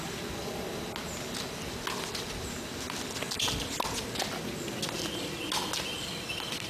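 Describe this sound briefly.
Tennis rally: the sharp pops of racquets striking a tennis ball and the ball bouncing on the hard court, about ten of them at uneven intervals.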